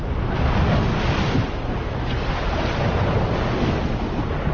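Wind buffeting the microphone over water rushing and splashing along the side of a boat under way at speed.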